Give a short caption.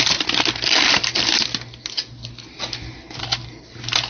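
Plastic wrappers of Panini Mosaic football card cello packs being torn open and crinkled by hand. The tearing comes in four stretches.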